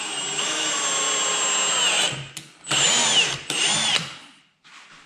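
Milwaukee M18 FUEL FPD brushless drill-driver whining as it drives a 65 mm self-tapping screw into a wooden block, in two runs. The first lasts about two seconds; after a short pause comes a second, shorter run whose pitch dips and comes back up. The screw goes in easily on clutch setting 4.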